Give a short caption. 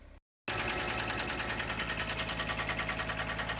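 Mini excavator's diesel engine running under load, heard from the operator's seat as a loud, fast, even chugging. For stretches it drops to a quieter, steadier hum.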